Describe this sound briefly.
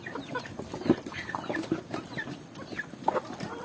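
A flock of chickens clucking and chirping as they feed, with scattered short clicks.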